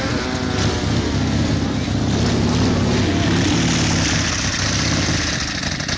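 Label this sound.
motorcycle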